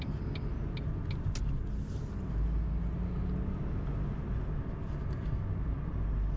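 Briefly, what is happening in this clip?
Car engine and road rumble heard from inside the cabin while driving, the engine's pitch rising and falling as the car pulls away and picks up speed.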